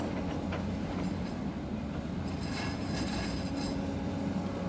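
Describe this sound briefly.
Heavy diesel earth-moving machinery at work, a crawler excavator and a Komatsu D85EX bulldozer: a steady engine drone with intermittent metallic clanks and scrapes of bucket and steel tracks on rock, the clanking heaviest in a cluster past the two-thirds mark.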